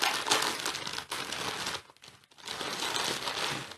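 Plastic film wrapper of a Nissin Top Ramen instant noodle packet crinkling as it is opened and handled. It comes in two spells with a short pause about halfway through.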